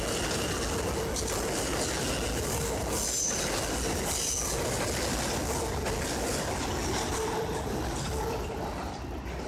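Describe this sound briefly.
New York City subway train running past close by on an elevated line, a loud steady rumble of wheels on rails with a high wheel squeal that comes and goes.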